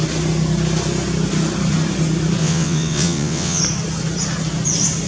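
A steady low motor hum, with a few short high bird chirps about three and a half and four and a half seconds in.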